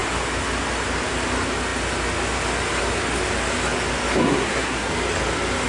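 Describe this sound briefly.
Sawmill headrig working a huge cedar log: the log carriage runs on its rails while the saw cuts, giving a steady machinery noise with a low hum.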